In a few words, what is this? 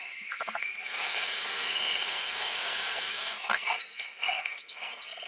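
power tool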